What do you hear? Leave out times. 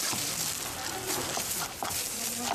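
A knife chopping on a cutting board, the way gimbap rolls are sliced.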